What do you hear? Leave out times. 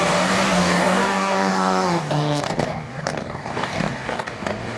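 Mitsubishi Lancer Evolution rally car's turbocharged four-cylinder engine revving hard as the car slides through turns on a wet, slushy surface, the engine note climbing and falling again and again with the throttle. Underneath is a steady hiss of tyres and spray.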